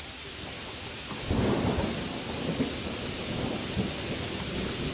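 Steady heavy rain, with a rumble of thunder that swells about one and a half seconds in and rolls on with low crackles.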